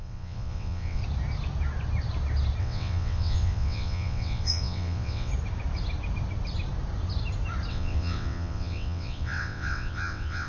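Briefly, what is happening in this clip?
Outdoor ambience: songbirds chirping in short, quick notes over a steady low rumble.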